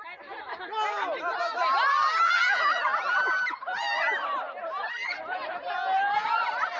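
A group of young people shouting and laughing together, many voices overlapping. The voices swell loudly about a second in.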